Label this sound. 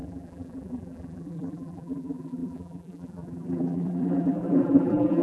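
scooter engine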